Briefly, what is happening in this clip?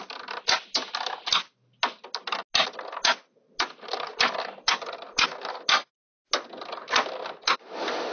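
Small neodymium magnet balls rattling and clicking as strips and sheets of them are peeled off a mat and snapped back into place.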